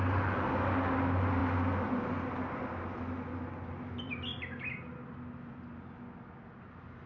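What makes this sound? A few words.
bulbul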